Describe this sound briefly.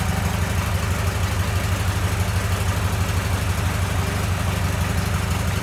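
Zero-turn riding mower's engine starting.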